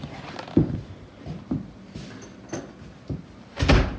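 Footsteps and handling knocks from a hand-held camera while walking in a house: a few soft thumps about a second apart, with one louder, sharper knock near the end.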